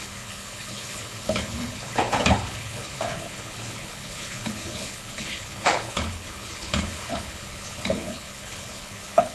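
Sliced onions sizzling in oil in a stone-coated pot, stirred with a wooden spatula that scrapes and knocks against the pot at irregular intervals, loudest about two and five and a half seconds in. The onions are frying toward brown.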